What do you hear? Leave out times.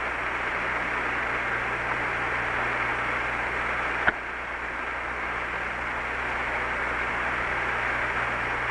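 Steady hiss of the Apollo 11 air-to-ground radio link with no voices on it.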